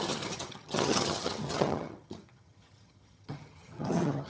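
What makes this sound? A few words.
handling noise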